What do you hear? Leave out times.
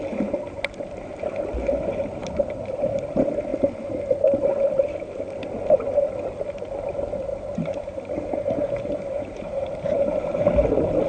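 Muffled underwater wash of moving seawater heard by a submerged camera, a steady low gurgling rush.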